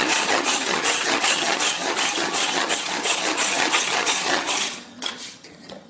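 Hand-operated vegetable chopper chopping tomatoes coarsely: a fast run of rasping, whirring strokes, about three or four a second, that stops about four and a half seconds in.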